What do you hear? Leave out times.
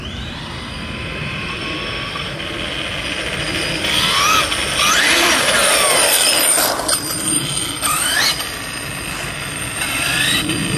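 MCD W5 1/5-scale RC car's TP Power TP5860 brushless motor whining in repeated rising sweeps as it accelerates, with tyre noise on asphalt.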